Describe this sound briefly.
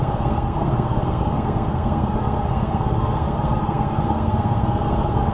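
Air conditioner's indoor air handler running steadily: the blower and air rushing through the evaporator coil cabinet, with a constant whine over a low rumble.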